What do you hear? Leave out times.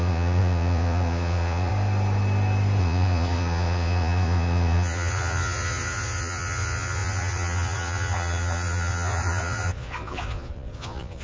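Bench grinder motor running with a wire cup brush as a steel pickaxe head is pressed against it: a steady motor hum under a harsh wire-scrubbing noise that changes several times as the piece is shifted and re-pressed.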